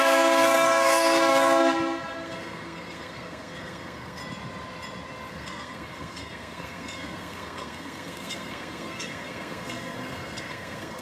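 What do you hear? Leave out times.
Norfolk Southern diesel locomotive's air horn sounding three chords.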